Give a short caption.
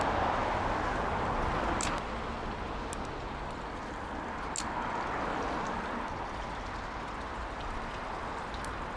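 Steady road-traffic noise from the bridge overhead, an even rumble with no gusting.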